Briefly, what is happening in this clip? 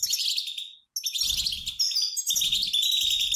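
European goldfinches of a mixed flock, males and females, twittering together in a dense run of high chirps and trills, like a flock in flight.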